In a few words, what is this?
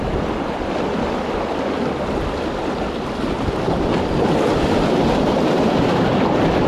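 waves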